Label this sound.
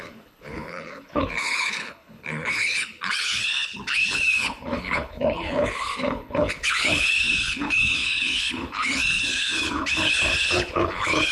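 piglet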